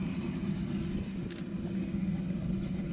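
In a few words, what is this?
steam train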